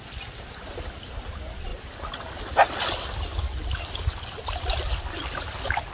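Water sloshing and splashing as people wade and push a long-handled push net through deep, muddy river water, with a steady low rumble underneath. A sharper splash comes about two and a half seconds in.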